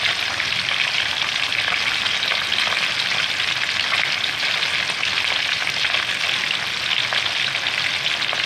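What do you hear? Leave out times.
Whole yellowtail scad deep-frying in hot oil in a wok: a steady sizzle with many small crackles and pops. The fish are still frying on their first side.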